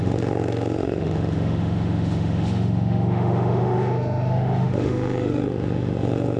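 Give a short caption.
2017 Harley-Davidson Road Glide Special's Milwaukee-Eight 107 V-twin running while riding, its note rising and dropping over and over as the bike accelerates and eases off in traffic.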